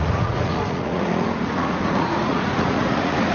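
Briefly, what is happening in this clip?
Busy street-market ambience: steady road traffic noise, with people's indistinct voices and chatter over it at times.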